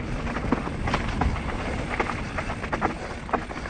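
Mountain bike riding fast down a dirt forest trail: a steady rumble of wind on the microphone and tyres on dirt, with frequent sharp clacks and rattles from the bike over bumps.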